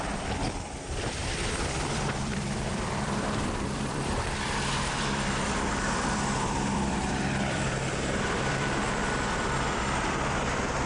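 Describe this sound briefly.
Helicopter's engine and rotor running close by: a loud, steady noise with a low hum.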